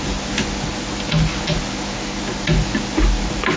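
A few faint, irregular clicks and ticks, with a small cluster of them near the end, over a faint steady hum.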